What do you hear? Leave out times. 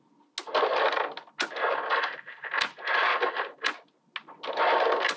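Small neodymium magnetic balls being laid in a chain along the edge of a panel of magnetic balls: sharp clicks as balls snap into place, about seven at uneven spacing, with short spells of rattling and rolling between them.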